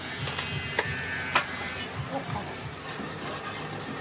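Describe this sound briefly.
Scattered knocks and clinks of wood and metal being handled at a small workbench lathe, over a steady low machine hum.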